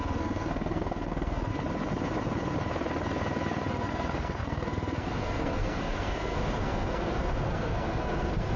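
Heavy helicopter running, its rotor beating rapidly over a dense rush of engine noise, with a steady high whine above it.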